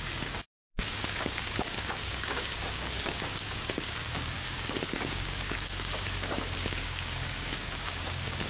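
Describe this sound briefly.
Steady rainfall with many separate drop impacts ticking through an even hiss.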